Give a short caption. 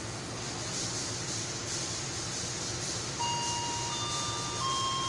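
Heavy rain pouring down, a loud steady hiss.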